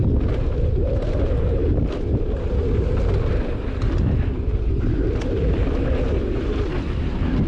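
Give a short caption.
Mountain bike descending a bike-park trail: wind buffeting the camera microphone over the rumble of tyres on dirt, with frequent rattles and knocks from the bike over bumps.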